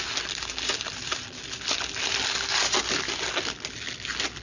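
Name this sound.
card pack wrapper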